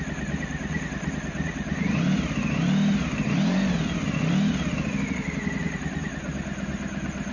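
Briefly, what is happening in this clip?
Honda ST1100 Pan European's liquid-cooled V4 engine idling steadily while still cold on its first run after a rebuild.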